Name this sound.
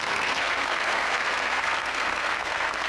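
audience applause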